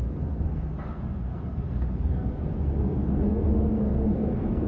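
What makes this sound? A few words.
rumble drone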